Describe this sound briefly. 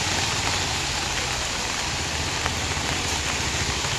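Steady hiss of heavy rain and running floodwater.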